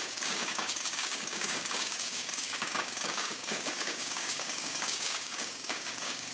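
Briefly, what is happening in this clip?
Classic Army M132 Microgun, an HPA-powered airsoft minigun, firing long continuous bursts as its barrel cluster spins: a fast, dense rattle of shots.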